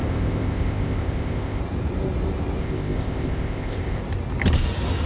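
Steady low rumble of car interior noise, with one short knock about four seconds in.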